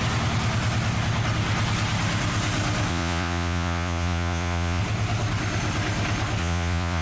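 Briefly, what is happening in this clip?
A 1978 GMC four-wheel-drive pickup's engine running as it drives, heard from inside the cab: a steady throbbing low note.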